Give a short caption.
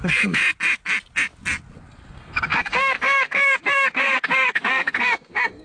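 Mallard duck call blown to incoming ducks: a run of short, rapid clucking notes.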